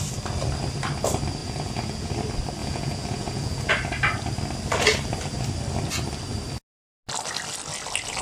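Chicken karahi gravy simmering in an aluminium pot on a gas stove, with faint occasional bubbling pops over a steady low hum. The sound drops out briefly about six and a half seconds in.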